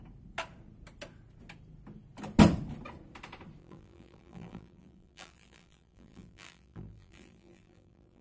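Mitsubishi L300 pickup's cab door being opened and the driver climbing out of the seat: a run of scattered clicks and knocks, the loudest a sharp knock about two seconds in.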